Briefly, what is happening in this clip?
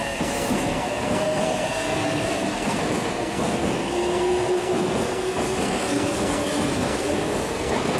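Meitetsu 3300-series electric commuter train running along the platform, its wheels clattering over the rail joints.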